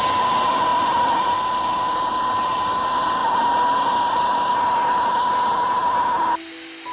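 Gas torch flame burning with a steady hiss and a high, steady whistle as it heats metal in a ceramic crucible. The sound cuts off abruptly near the end.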